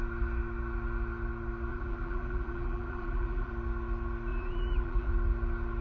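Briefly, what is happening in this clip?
Steady low rumble of road traffic under a constant electrical hum.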